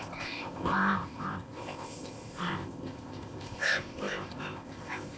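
A flock of domestic ducks and geese calling: a run of short, irregular calls, the loudest about half a second in and again about three and a half seconds in.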